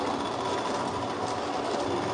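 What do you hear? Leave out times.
Lionel O gauge electric toy train running steadily on three-rail track: a continuous whir of the locomotive's motor and gearing mixed with the sound of its wheels on the metal rails.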